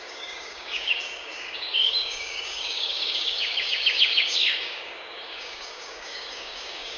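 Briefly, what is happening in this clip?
Several songbirds singing, with rapid trills and short falling chirps that come and go, over a steady background hiss.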